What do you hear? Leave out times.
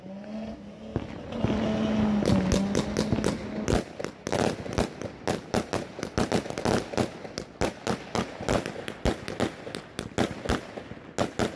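Lesli De Directeur compound firework, 100 shots of 20 mm calibre, firing in quick succession: a rapid, continuous string of launch thumps and bangs of bursting shells.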